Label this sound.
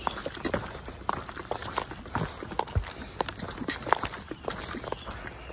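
footsteps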